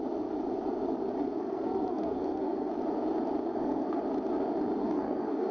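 Diesel passenger train approaching and running past close by, a loud steady rushing rumble. A steady pitched tone joins near the end.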